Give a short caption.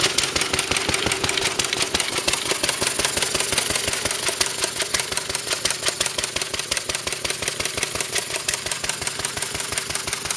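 Restored Lister single-cylinder stationary engine running steadily, a rapid, even beat of firing strokes.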